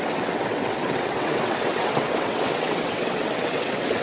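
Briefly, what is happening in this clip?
Shallow rocky creek running over stones.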